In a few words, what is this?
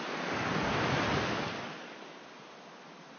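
ocean waves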